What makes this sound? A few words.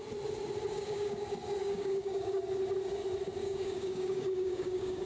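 electric train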